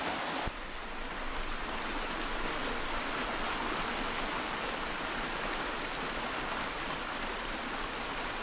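Steady rush of a creek's flowing water, turning abruptly louder and fuller about half a second in, then slowly easing.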